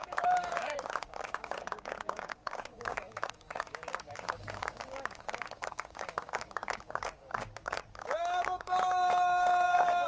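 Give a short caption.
A small group clapping steadily, many separate hand claps, for a medal presentation.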